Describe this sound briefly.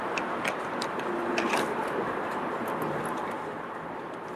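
Steady background noise.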